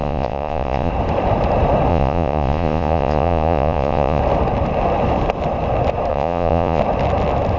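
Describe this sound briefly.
Steady rush of wind buffeting the microphone, mixed with tyre and road noise, during a fast downhill run on a mountain road.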